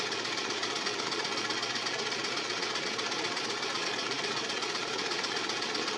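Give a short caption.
Film projector running: a steady, rapid mechanical clatter that does not change.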